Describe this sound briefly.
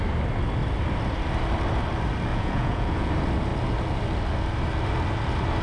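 Steady wind and road rumble on the microphone of a moving bike.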